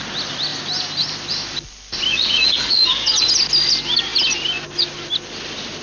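Small birds chirping with many short, high calls over a faint steady background. The sound cuts out briefly a little over one and a half seconds in, then the chirping comes back livelier.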